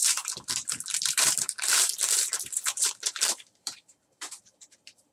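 A foil trading-card pack being torn open and crinkled by hand: dense crackling for about four seconds, then only a few faint rustles and a soft thump near the end.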